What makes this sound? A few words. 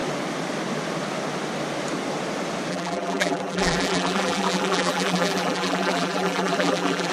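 river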